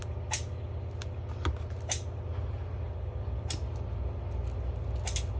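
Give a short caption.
About ten light, irregularly spaced clicks and ticks from steel tweezers and sticker sheets being handled on paper, over a steady low hum.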